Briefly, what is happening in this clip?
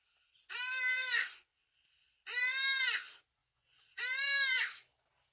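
A wounded deer bleating in distress while it is eaten alive.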